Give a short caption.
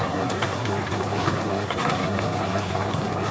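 Risotto rice simmering in chicken stock in a stainless steel pot over medium-low heat, bubbling steadily with many small pops, over a steady low hum.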